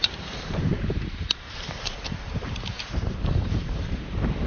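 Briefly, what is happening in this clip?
Wind buffeting the microphone in uneven gusts, a low rumble that swells and eases, with a few light clicks from handling.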